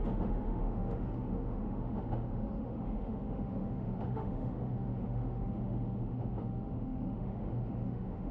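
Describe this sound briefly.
Electric train running on its rails: a steady rumble throughout.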